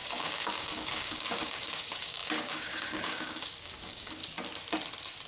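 Onions, garlic, dried red chillies and freshly added curry leaves sizzling in hot oil in a nonstick frying pan while a flat spatula stirs and scrapes them: a tempering being fried. The frying runs under the repeated scrape and clatter of the stirring.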